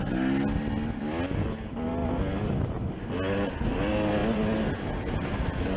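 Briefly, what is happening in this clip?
2017 Husqvarna TE250 two-stroke enduro motorcycle engine under way, its revs rising and dropping back over and over as the throttle is worked, heard from the rider's helmet.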